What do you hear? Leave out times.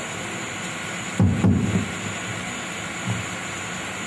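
A pause in a speech recording: steady hiss throughout.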